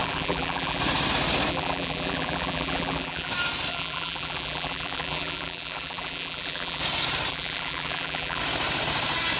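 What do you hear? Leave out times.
Homemade bandsaw mill running steadily while its blade saws lengthwise through a teak log.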